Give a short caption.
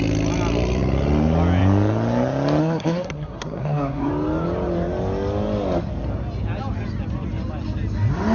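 Several cars accelerating away one after another, the first a Mitsubishi Lancer Evolution X. Each engine revs up and falls away in pitch through the gears, in repeated rising and falling sweeps.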